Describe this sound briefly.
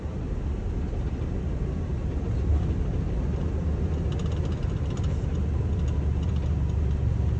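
Airbus A320 rolling out on the runway just after touchdown, heard from the cockpit.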